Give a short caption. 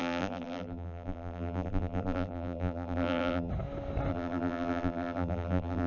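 Porsche 991 GT3's naturally aspirated flat-six exhaust, heard close at the tailpipes while the car is driven.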